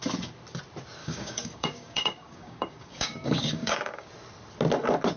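Sharp metallic clinks and knocks, scattered through and bunched in two quick clusters in the second half, as a hammer works the finned flywheel of a Briggs & Stratton engine loose on its crankshaft and the flywheel is lifted off.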